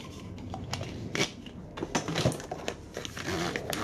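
Blue plastic tube cases for cutting tools and steel tooling being handled: irregular clicks, rattles and scrapes as a reamer is slid out of its plastic sleeve and the cases knock together.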